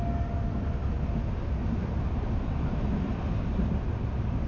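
Indian Railways passenger coach running at speed, a steady loud rumble of wheels on track heard through an open window, with a faint steady whine over it for about the first second and a half.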